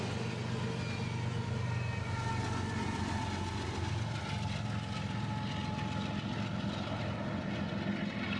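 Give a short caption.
Freight train of hopper cars rolling past close by.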